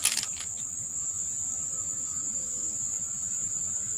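Insects droning steadily at one high pitch. A short rattle of clicks comes about a quarter second in.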